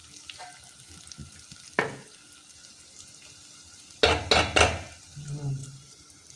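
Metal spoon scraping around an aluminium pot of cooked capsicum and potato curry, over a faint steady sizzle. One scrape about one and a half seconds in, then three loud scrapes in quick succession around the middle.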